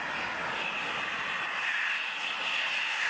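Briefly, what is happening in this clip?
Small KingTech K80 model jet turbine in an RC Rafale running at high power through takeoff and climb-out.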